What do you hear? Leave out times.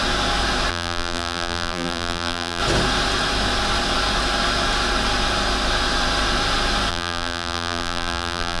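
A loud, steady hum and hiss that never changes.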